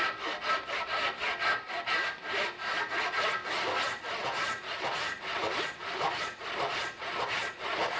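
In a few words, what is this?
hand saw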